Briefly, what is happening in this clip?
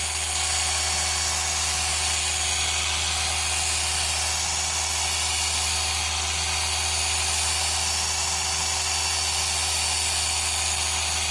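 Rupes BigFoot polisher running steadily with a small foam pad pressed against a plastic tail-light lens, working medium cutting compound: an unbroken motor whine over a low hum, with no pauses or changes in speed.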